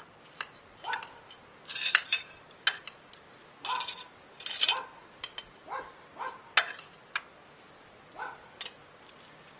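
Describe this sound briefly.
Metal spoon and fork clinking and scraping against china plates and serving dishes as food is dished out.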